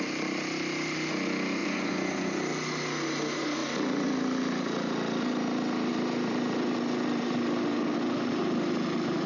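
Cordless reciprocating saw running steadily as its blade cuts at the top of a door frame, with a slight change in pitch about three and a half seconds in.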